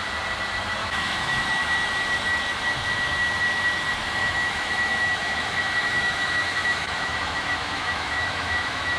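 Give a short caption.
Small electric blower motor running steadily: a rushing of air with a high, even whine on top.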